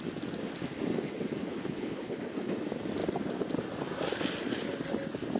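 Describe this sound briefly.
Longboard wheels rolling fast over rough asphalt, a continuous gritty rumble, with some wind buffeting the microphone.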